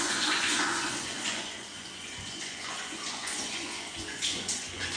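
Shower head spraying water onto tiled walls: a steady rush of running water that starts abruptly. It is louder at first, eases off in the middle and swells again near the end.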